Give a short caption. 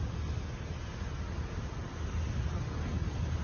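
Thunderstorm with heavy rain: a steady hiss of rain over a continuous low rumble.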